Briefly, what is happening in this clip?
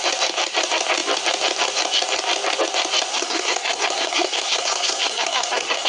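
P-SB11 dual-sweep spirit box scanning radio frequencies.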